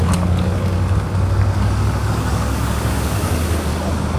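Cars driving past on the road: a steady low engine hum with tyre hiss that swells as a vehicle passes about two and a half to three and a half seconds in.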